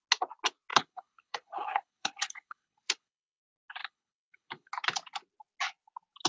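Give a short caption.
Typing on a computer keyboard: irregular runs of key clicks with short pauses between them, heard through a video-call microphone.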